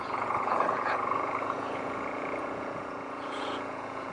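Suzuki DR-Z400S single-cylinder engine running steadily as the dual-sport rolls slowly over loose volcanic cinder, mixed with wind and tyre noise.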